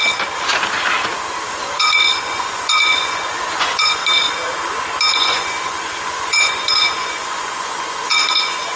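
Sharp metallic clinks, metal striking metal, about ten of them at uneven intervals of roughly one a second, each ringing briefly, around a steam locomotive standing at the platform. Under them runs a faint steady high hum.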